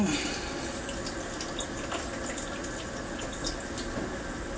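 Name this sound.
dough handling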